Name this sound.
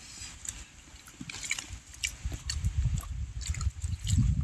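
chewing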